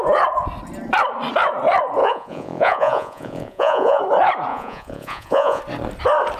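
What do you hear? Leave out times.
Dogs barking at each other through a wall in a loud, rapid string of barks.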